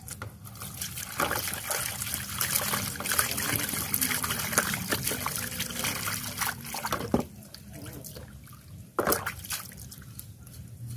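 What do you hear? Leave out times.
Pig offal being washed by hand in water with lime.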